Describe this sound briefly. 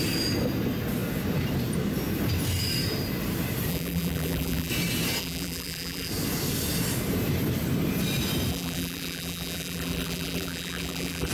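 Autorack freight cars rolling past at steady speed: a continuous rumble of wheels on rail, with short, high squeals from the wheels coming and going throughout.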